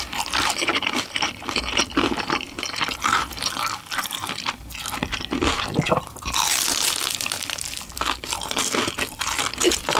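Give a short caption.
Close-up crunching and chewing of a breaded, deep-fried pork cutlet.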